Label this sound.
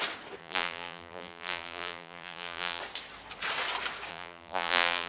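footsteps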